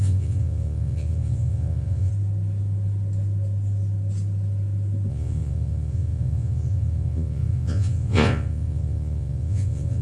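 Steady low hum, with faint scrapes and taps of a knife trimming the edges of a baked sponge cake on a cloth-covered tray; one sharper knock about eight and a half seconds in.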